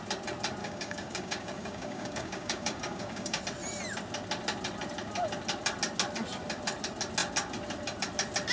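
A rapid, even run of clicks, several a second, growing denser in the second half.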